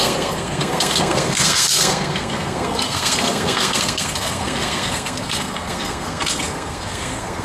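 Wire shopping cart rattling as it is pushed over a packed dirt path, a run of small clicks and clatters with a brief louder clatter about one and a half seconds in.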